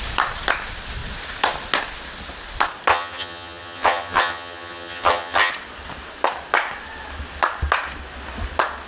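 Hand claps in a steady rhythm: sharp claps mostly in quick pairs, a pair a little over once a second, from two people clapping in a dance game.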